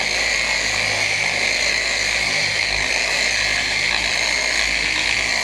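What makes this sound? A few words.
car polisher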